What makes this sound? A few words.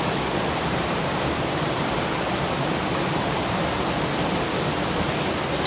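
rain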